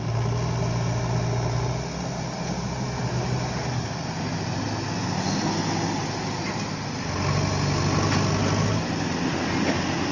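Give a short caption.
Heavy diesel engines running: a JCB 3DX backhoe loader and a loaded tipper lorry, the engine note stepping up and down as they work and pull away.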